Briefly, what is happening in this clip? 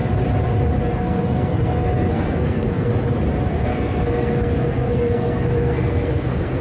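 Steady workshop background hum over a constant hiss, with a faint held whine and no distinct events.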